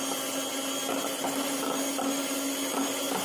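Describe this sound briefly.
Electric hand mixer running at a steady speed, its beaters whipping cream in a glass bowl, with irregular sharp clicks as the beaters knock the glass. The cream is at the soft-peak stage and is being whipped further toward stiff peaks.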